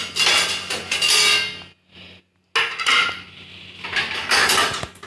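Steel plates and dishes clattering against each other and the metal wire rack of a kitchen drawer as they are pulled out, in two bursts with a short pause about one and a half seconds in.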